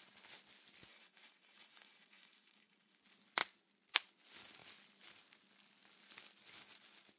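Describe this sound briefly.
Plastic bubble wrap crinkling as fingers work it. Three sharp bubble pops come through.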